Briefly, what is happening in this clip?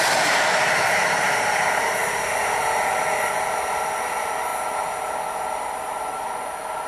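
Rolling-highway freight train of lorries on low-floor wagons passing close by.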